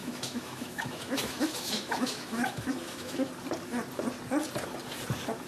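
Two-to-three-week-old poodle puppies making many small squeaks and grunts while nursing from their mother, several short calls a second, with scattered soft clicks.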